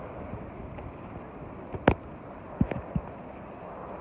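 Wind buffeting the microphone as a steady rough rushing, broken by a few sharp low thumps about two and three seconds in.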